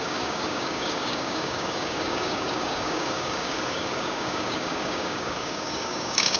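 Steady outdoor background hiss with faint, quick high-pitched chirping, and one sharp click about six seconds in.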